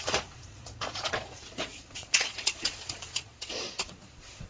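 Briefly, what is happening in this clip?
Paper and envelope being handled on a craft mat: scattered soft rustles, taps and pencil marks on paper.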